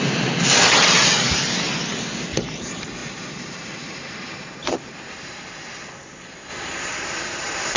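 Fuse of a large Polish firecracker (Polenböller) hissing as it burns down, with a louder rush of hiss about half a second in and two small pops, then a single very loud bang as the firecracker goes off near the end.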